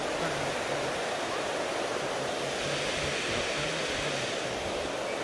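Waterfall: steady, even rushing of falling water with no breaks.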